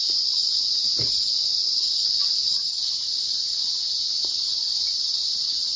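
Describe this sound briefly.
Steady high-pitched chorus of insects, likely crickets.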